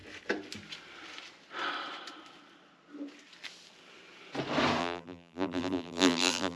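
Clicks and knocks of parts being handled at a kitchen sink, with two short, louder bursts of noise near the end.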